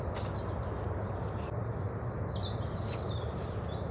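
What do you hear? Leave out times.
Outdoor lakeside ambience.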